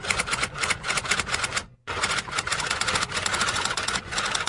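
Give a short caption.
Typewriter typing.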